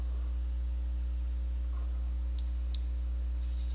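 A few faint computer mouse clicks, the last three close together near the end, over a steady low electrical hum.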